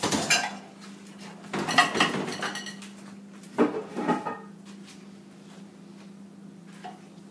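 A paintbrush clinking and tapping against a shallow metal water dish and a watercolour paint tray, in three short bouts in the first half, then quieter. A steady low electrical hum sits underneath.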